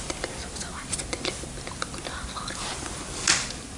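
A quiet pause in a room, with faint scattered small clicks and soft breath or mouth noises, and one short sharp sound about three and a half seconds in.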